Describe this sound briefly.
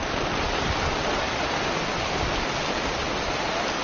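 Heavy rain falling steadily on floodwater and wet ground, an even hiss.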